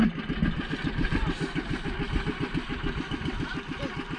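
Small boat engine idling with a steady, rapid putter, with one sharp thump just after the start.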